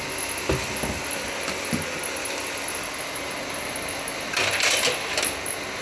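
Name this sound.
slide projector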